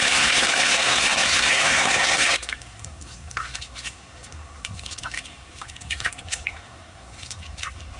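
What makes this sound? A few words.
water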